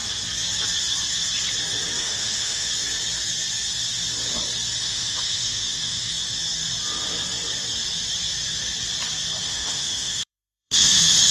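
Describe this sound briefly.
Steady chorus of insects, a high, unbroken shrill trill.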